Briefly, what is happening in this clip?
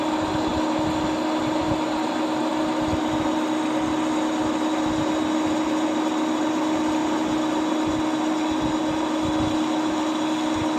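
Centre lathe running at speed, its motor and headstock gearing giving a steady hum with several steady tones, while the tool is fed slowly by hand across the workpiece for a light finishing cut on a taper.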